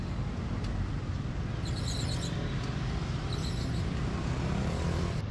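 Steady street traffic noise: a continuous low rumble of passing vehicles, with two brief high-pitched sounds about two and three and a half seconds in.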